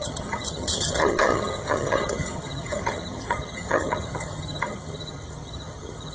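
Irregular clicks and knocks from the tilt antenna mast and the phone zip-tied to its top as the mast is tilted down, the loudest about a second in; they die away around four and a half seconds in.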